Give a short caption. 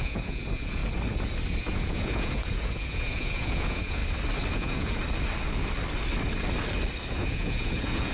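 Wind buffeting the action camera's microphone over the steady rumble of mountain bike tyres rolling fast downhill on a dusty dirt trail.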